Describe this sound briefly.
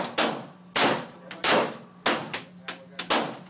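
Handgun shots fired indoors: about ten sharp cracks at irregular intervals, each with a short echoing ring, a couple of them fainter than the rest.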